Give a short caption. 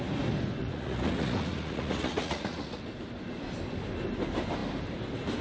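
BNSF freight train rolling past at steady speed, the cars' wheels clacking irregularly over the rail joints amid a continuous low rumble.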